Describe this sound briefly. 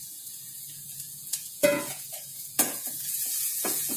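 Marinated mushrooms sizzling in hot oil in a stainless steel kadai, with a steel ladle scraping and clinking against the pan as they are stirred and fried with shallots and garlic.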